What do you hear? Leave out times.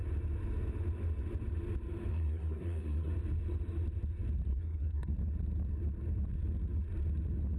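Wind rushing over a stem-mounted action camera's microphone on a road bicycle descending at high speed: a loud, steady low rumble of wind buffeting.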